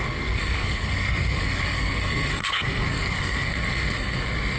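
Steady engine and wind noise inside a skydiving jump plane's cabin, with a single sharp knock about two and a half seconds in.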